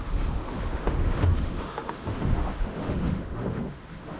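Wind gusting across the microphone on a small boat out on open ocean, with water slapping and sloshing against the hull in a heavy swell. The sound is uneven, rising and falling with the gusts.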